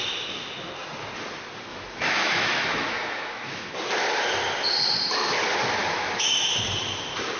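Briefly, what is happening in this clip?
Squash rally.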